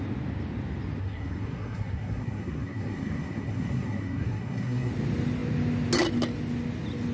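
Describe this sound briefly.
Steady low outdoor rumble.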